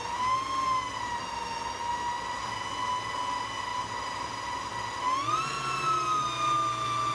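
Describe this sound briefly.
Electric stand mixer running, its motor giving a steady high whine as it beats wet batter in a steel bowl.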